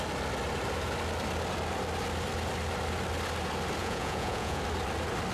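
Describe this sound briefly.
Three Pratt & Whitney R-1340 Wasp nine-cylinder radial engines of a Junkers Ju 52/3m idling steadily, propellers turning.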